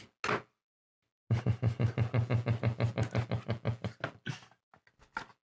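A man laughing in a long run of quick, even 'ha' pulses, starting about a second in and tailing off before the end.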